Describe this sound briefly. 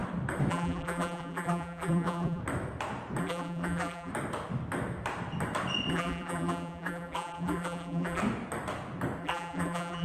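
Celluloid-type table tennis ball in a fast continuous rally, cracking off rubber paddles and bouncing on the table in a quick, steady stream of sharp clicks.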